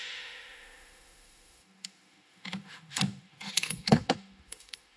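The echo of a 6.5 Creedmoor rifle shot dying away over about a second, then a string of sharp metallic clicks and clacks as the bolt of a Savage Model 110 Precision is worked and the spent casing ejected.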